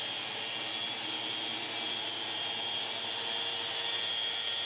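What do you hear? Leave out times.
Electric sander running steadily on a wooden tabletop, a continuous whir with a high whine over it.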